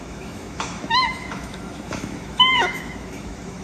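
Baby macaque giving two short, high-pitched calls about a second and a half apart, each rising and then falling in pitch.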